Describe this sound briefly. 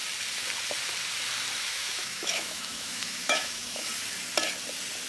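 Prawns and bell peppers frying in a metal wok as they are stir-fried: a steady sizzling hiss.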